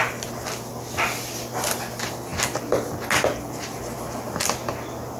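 Light handling noises at a table: scattered soft taps and clicks, with two sharper clicks about three seconds in, over a faint steady low hum.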